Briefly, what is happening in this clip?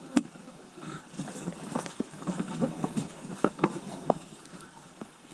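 Irregular splashes and knocks of a small boat being moved along a shallow river.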